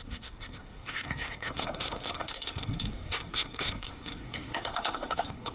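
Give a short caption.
Hand tools working on a rusty scooter's rear chain case and shock absorber: a steady string of metal clinks, taps and knocks.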